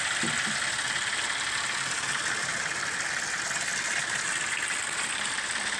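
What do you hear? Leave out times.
Water splashing and trickling into a tubewell, with an engine running steadily underneath.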